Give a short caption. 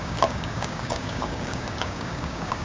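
A buck deer eating grain scattered on the ground.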